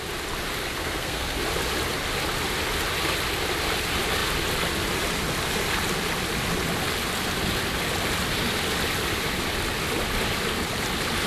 düsselzusammenfluss nahe talstrasse, aufnahmen ass dem frühjahr 2007
soundmap nrw:
social ambiences/ listen to the people - in & outdoor nearfield recordings
neanderthal, talstrasse, düssel